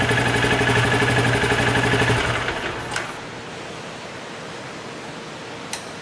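Benelli Imperiale 400's single-cylinder engine idling, then stopping about two seconds in. A steady hiss is left, with a sharp click near the end.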